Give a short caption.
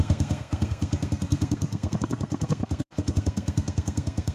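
Kawasaki W175's single-cylinder engine idling steadily through an aftermarket classic-style muffler, an even, regular pulsing of the exhaust.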